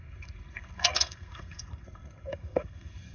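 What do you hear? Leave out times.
Water splashing and sloshing as someone wades and gropes by hand in shallow field water.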